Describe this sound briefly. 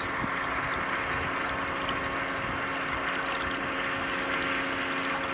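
Outboard motor of a small boat running steadily at a constant hum, with water noise.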